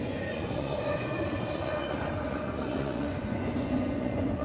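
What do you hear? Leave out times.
Loaded double-stack container well cars of a BNSF intermodal train rolling past: a steady rumble and rattle of steel wheels on rail, with a faint steady whine above it.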